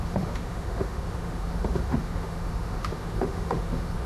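Scattered light clicks and knocks of plastic housing parts as the upper casing of a Philips PerfectCare Aqua steam generator iron is seated back onto its base, over a steady low hum.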